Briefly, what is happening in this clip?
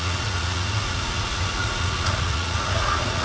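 Valve seat cutting machine running, its spindle turning a 45-degree cutter in an inlet valve seat of an A-series cylinder head: a steady low mechanical hum.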